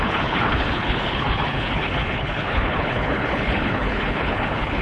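Volvo FH13 540 8x4 plow truck working through snow: a steady rumble from its diesel engine mixed with a rushing noise as the plow blades push snow aside.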